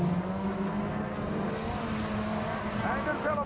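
Engines of several autocross cars racing on a dirt track, a steady mixed drone whose pitches shift only slightly.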